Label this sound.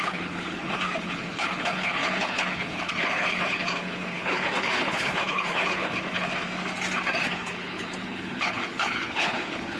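hydraulic breaker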